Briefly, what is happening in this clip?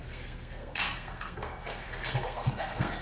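German Shepherd puppy lapping water from a raised stainless-steel bowl, with wet splashy licks and irregular clinks against the metal.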